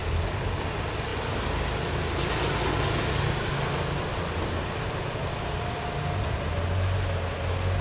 Zhongxing St., Yonghe Dist., New Taipei City - Rainy Day
Rainy Day, Traffic Sound, Early morning
Zoom H4n + Rode NT4